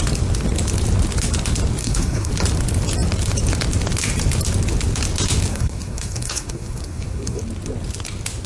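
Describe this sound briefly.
Wood campfire crackling.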